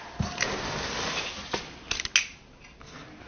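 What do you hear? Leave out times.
Close handling noise: two long stretches of rustling and scraping.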